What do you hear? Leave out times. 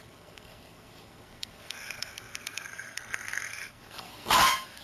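Miniature schnauzer play-growling in repeated uneven bursts while worrying a plush squirrel toy.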